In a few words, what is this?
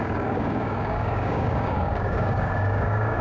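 ATV engine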